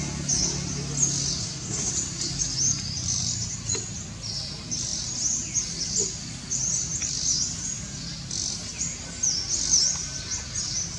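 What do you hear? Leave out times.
Birds chirping repeatedly in short high calls.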